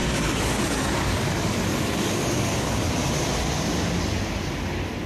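Sydney Metro Metropolis train running at the platform, a steady rumble that eases off slightly near the end.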